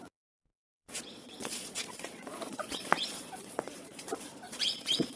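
Chickens clucking in short chirpy calls, mixed with scattered sharp knocks. The sound cuts out completely for under a second near the start.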